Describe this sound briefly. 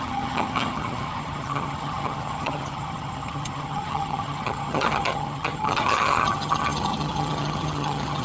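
Land Rover Series III engine idling steadily.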